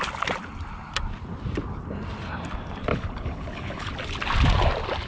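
A hooked largemouth bass being played from a kayak: scattered small clicks and knocks of tackle and hull, then a splash as the fish thrashes at the surface about four seconds in.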